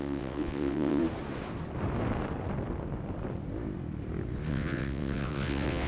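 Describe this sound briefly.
Motocross bike engine racing on a dirt track, heard from the rider's helmet: the revs climb and drop over and over through corners and jumps, with rushing wind over the microphone.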